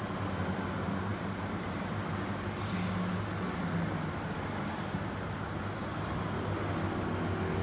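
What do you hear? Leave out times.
City street traffic with an army Thales Hawkei light armoured vehicle driving past.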